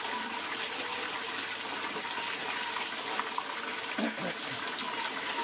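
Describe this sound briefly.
A steady stream of water pouring and splashing into a large stainless-steel basin of water.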